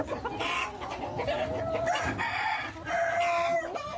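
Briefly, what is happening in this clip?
Roosters clucking and crowing, many calls overlapping.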